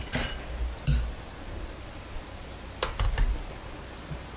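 Metal chopsticks clicking against a ceramic rice bowl: a handful of short, sharp clicks, several together near the start, one about a second in, a pair around three seconds in and one near the end.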